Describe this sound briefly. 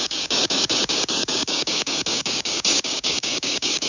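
Spirit box sweeping through radio stations: steady static hiss chopped into a fast, even stutter by the sweep.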